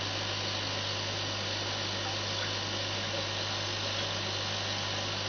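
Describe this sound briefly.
Aquarium pump humming steadily, with a constant hiss of bubbling water.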